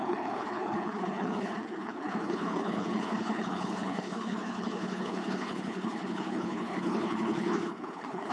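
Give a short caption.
Loaded heavy diesel dump trucks, Hyundai among them, running steadily as they drive past on a dirt haul road.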